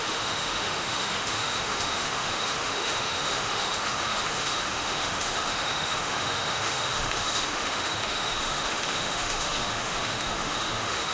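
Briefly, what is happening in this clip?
Heavy rain falling steadily on trees and grass.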